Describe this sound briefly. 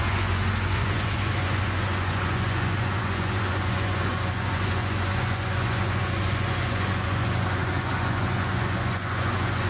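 Russian-built tractor's diesel engine running at a steady speed, heard from inside the cab, with faint regular ticking and rattling from the Krone KS twin-rotor rake working behind it.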